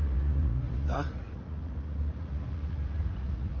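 Steady low engine hum of an idling vehicle, with a slight drop in pitch content about a second in.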